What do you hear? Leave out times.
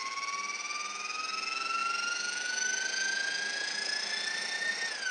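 Electric stand mixer motor running a flat beater through cake batter. Its whine climbs steadily in pitch as the mixer speeds up.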